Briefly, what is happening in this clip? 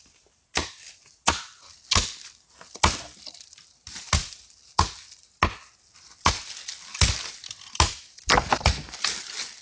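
Hatchet chopping wood.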